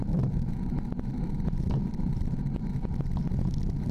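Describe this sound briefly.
Steady low rumble of wind buffeting an action camera's microphone on a mountain bike's front fork, mixed with tyre and trail noise as the bike rolls downhill over dirt at speed.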